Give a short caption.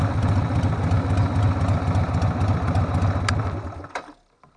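1994 Harley-Davidson Sportster 1200's air-cooled V-twin running at low road speed on a freshly cleaned carburetor, its pitch rising and falling slightly.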